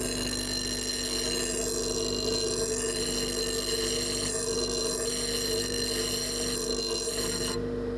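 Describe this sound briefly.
Small bench grinder running with a steady hum while a steel spot-weld chisel is held to the wheel to bevel its tip, in three long grinding passes.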